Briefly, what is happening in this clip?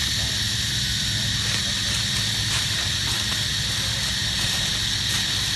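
Steady high-pitched drone of forest insects.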